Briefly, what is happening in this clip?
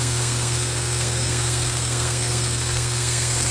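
Grizzly knife buffer/grinder's electric motor running a worn 220-grit sanding belt at speed: a steady hum with the hiss of the moving belt.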